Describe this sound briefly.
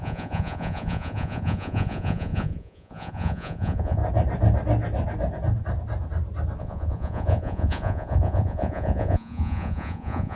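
Hand filing on a small piece of a knife sheath: rapid back-and-forth file strokes, with two short pauses.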